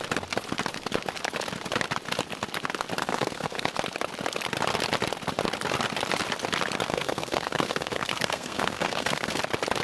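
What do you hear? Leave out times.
Hailstones pelting a tarp shelter and the surrounding ground in a dense, rapid, continuous clatter of sharp impacts during a heavy hailstorm.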